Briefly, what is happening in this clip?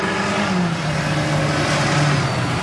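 Mud truck's engine on giant tractor-tread tires revving as it churns through a mud bog, its pitch climbing and falling several times and held high for stretches.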